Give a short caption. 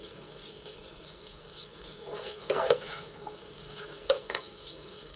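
Fried rice with diced pumpkin sizzling in a nonstick pan while a wooden spatula stirs and scrapes it, with frequent short knocks of the spatula against the pan.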